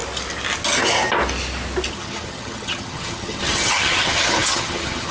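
Kitchen knife slicing a dill pickle on a plastic cutting board, with a few sharp knocks of the blade on the board, the loudest about a second in. Near the end, softer crunching as a pickle piece is bitten and chewed.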